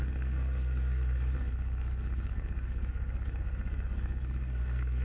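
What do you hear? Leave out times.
Motorcycle engine running steadily at cruising speed, a constant low rumble mixed with wind and road noise.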